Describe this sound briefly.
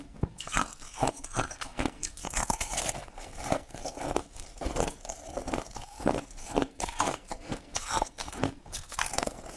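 Purple foam ice being bitten and chewed up close to the microphone.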